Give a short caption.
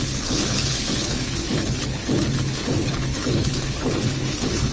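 Watery potato-and-tomato curry heating in an iron kadai, a steady sizzling, bubbling hiss as the freshly added water comes up toward the boil. A low hum runs underneath.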